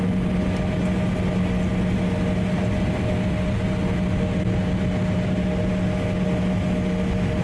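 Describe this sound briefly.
Cabin noise of an Embraer E170 taxiing, heard from a seat over the wing: the steady drone of its GE CF34 turbofans at low taxi power over airflow hiss.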